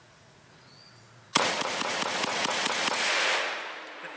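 Vepr 12 semi-automatic 12-gauge shotgun fired in a rapid string of shots, starting about one and a half seconds in and lasting about two seconds before the sound dies away.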